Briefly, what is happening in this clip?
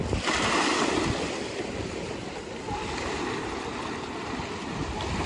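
Waves lapping at the water's edge: a steady wash of outdoor water noise.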